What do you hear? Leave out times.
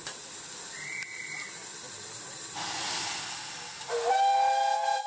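Narrow-gauge steam locomotive standing with steam hissing steadily.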